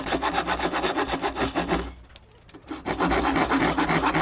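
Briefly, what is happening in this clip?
Hand sawing into a wooden board with a narrow-bladed wooden frame saw.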